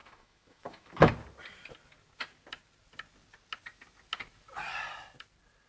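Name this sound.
door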